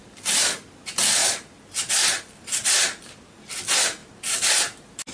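Knife slicing spring onions onto a plastic cutting board: a short cut about every two-thirds of a second, eight in all, stopping abruptly about five seconds in.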